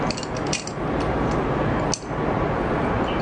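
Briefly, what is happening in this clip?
Sharp metallic clicks and clinks as a metal 90-degree corner clamp is handled and fitted to a plywood box corner.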